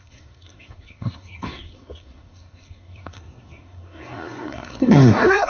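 A loud, wavering, drawn-out vocal sound from a person straining to tow a bicycle-wheeled cart with a passenger on it, lasting about a second near the end. Before it there are only faint scattered clicks and a rising rustle.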